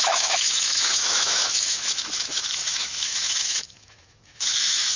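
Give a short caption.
Pressure-washer spray hissing and spattering against a V8 engine block.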